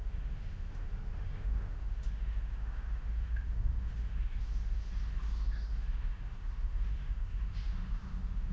Mariánské Radčice, Tschechische Republik - under bridge, village ambience, water flow
listening to the village from below the bridge, light water flow (Sony PCM D50, Primo EM172)